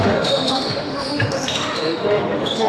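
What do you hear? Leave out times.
Basketball being dribbled on a hardwood gym floor, with players' shoes squeaking and voices calling out during play.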